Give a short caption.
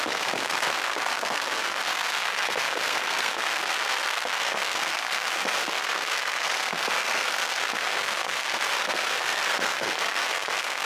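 Fireworks: ground fountains spraying with a dense, continuous crackle and hiss.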